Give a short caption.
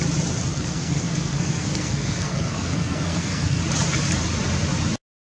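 Steady low rumbling background noise, outdoors, with no clear single event.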